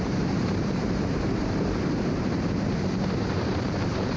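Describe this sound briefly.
Inpaer Conquest 180 light aircraft in cruise, heard from an outside-mounted camera as a loud steady rush of wind and engine noise.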